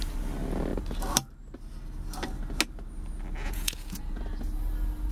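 Rustling and handling noise as someone moves about inside a car cabin with a handheld camera. A sharp click comes about one and a half seconds in, then a few lighter clicks and creaks over a low rumble.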